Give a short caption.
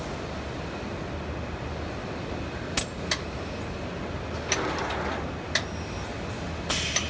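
Heliot Sockspeed sock boarding machine running, with a steady mechanical hum.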